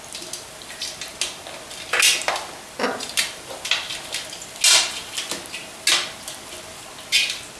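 Blue-and-yellow macaws feeding from a steel bowl on a glass table: irregular sharp clicks and clacks of beaks and claws against the bowl and tabletop, the loudest about four and a half seconds in.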